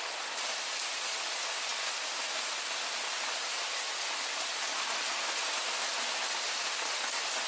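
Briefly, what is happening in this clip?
Steady soft rain falling, an even hiss made of many small drops.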